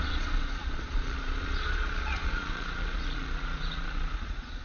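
Outdoor street ambience: a low, uneven rumble with a steady high hum over it and a few short, high chirps.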